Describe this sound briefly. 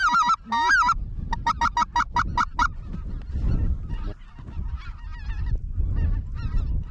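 A flock of greater white-fronted geese (specklebellies) calling: many high, overlapping calls over a low rumble of wind on the microphone.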